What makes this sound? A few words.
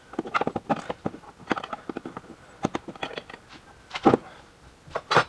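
ratchet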